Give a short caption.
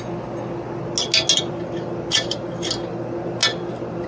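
Sharp metallic clicks and clinks from a metal conduit strap and conduit being handled against a wooden utility pole.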